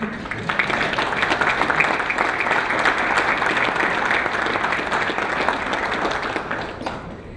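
Audience applause: many people clapping together, dying away near the end.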